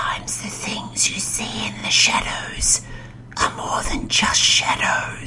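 A voice whispering in short breathy phrases, with a brief pause a little past halfway.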